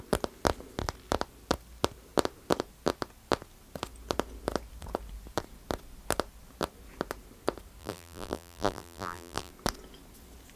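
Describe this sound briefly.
Close-miked eating sounds: cake being chewed with many quick, sharp wet mouth clicks.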